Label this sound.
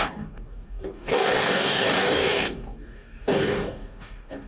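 hand tool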